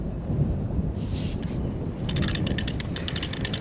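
Low wind noise on the microphone, then from a little past halfway a fast, even clicking, about a dozen clicks a second, as the handle of a DAM Quick 550 spinning reel is cranked and its anti-reverse pawl ratchets over the teeth.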